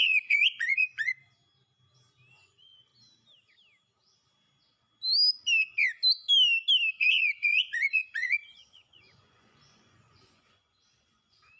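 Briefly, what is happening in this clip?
Oriental magpie-robin singing in repeated bouts of rapid, downward-sliding whistled notes.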